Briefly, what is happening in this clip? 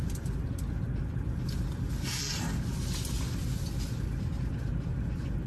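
Truck's diesel engine idling steadily.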